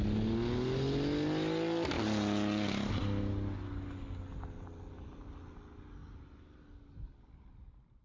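BMW i8's turbocharged 1.5-litre three-cylinder engine, through a Fi Exhaust valved exhaust, accelerating hard with a climbing note. The note drops sharply at a gear change about two seconds in, then the engine fades away and cuts off near the end.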